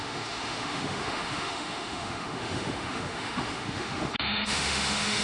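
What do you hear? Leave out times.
Excavator diesel engine running as a Kobelco SK140-8 digs sand.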